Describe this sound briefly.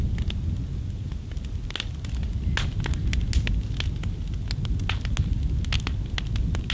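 Wooden upright piano burning.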